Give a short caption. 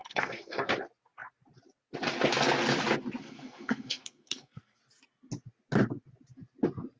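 Scattered light clicks and taps.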